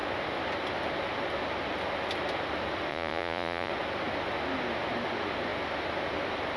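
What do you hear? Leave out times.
Steady rushing noise on the flight deck of a Boeing 747-8 in cruise: airflow over the nose and windscreens mixed with air-conditioning hiss.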